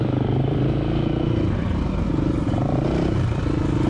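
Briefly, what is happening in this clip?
Dirt bike engine running at trail speed, heard from on the bike, its revs rising and falling with the throttle.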